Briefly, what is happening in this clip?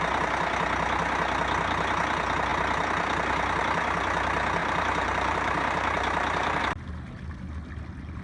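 Detroit Diesel Series 60 marine diesel engine running, loud and steady in the engine room, on its first run after new exhaust risers were fitted.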